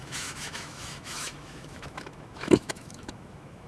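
A paper tissue rubbing twice over a workbench, then a sharp knock as something is set down on the cutting mat, with a lighter click just after.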